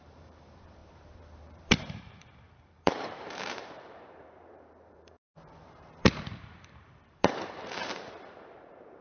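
Fireworks going off: four sharp bangs in two pairs, each pair about a second apart. The second bang of each pair trails off in a long echoing rumble.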